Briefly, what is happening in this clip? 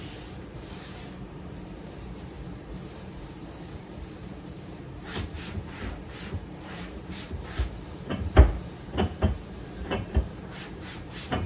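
A cloth rubbing over kitchen cabinet doors in soft wiping strokes.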